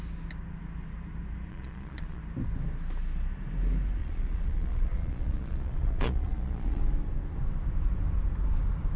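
Hyundai Creta SUV heard from inside the cabin: a steady low engine and road rumble that grows louder from about two and a half seconds in as the car speeds up. There is a sharp click about two thirds of the way through.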